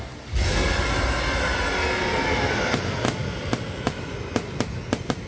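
Aerial fireworks going off: a sudden heavy boom less than half a second in, then a deep rumble of bursting shells. From about halfway there is a rapid string of sharp cracks and pops.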